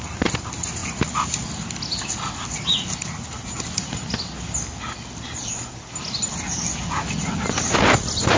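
Two smooth collies playing tug-of-war with a stick: scattered light clicks of teeth on wood, then a few short, loud, rough play growls near the end.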